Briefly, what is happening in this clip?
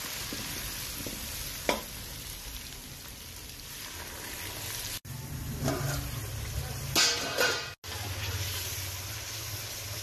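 Onions, meat and tomatoes frying and sizzling in oil in an aluminium pot, stirred with a wooden spoon. The sound drops out briefly several times.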